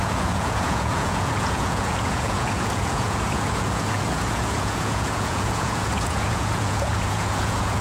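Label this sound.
creek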